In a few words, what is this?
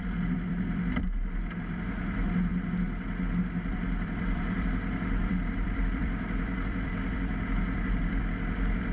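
motorcycle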